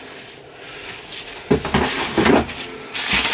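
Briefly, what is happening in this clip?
Cardboard Air Jordan 4 shoe box being handled and its lid opened: a few knocks and thumps.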